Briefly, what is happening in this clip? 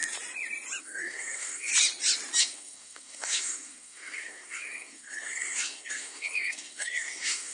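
Birds calling.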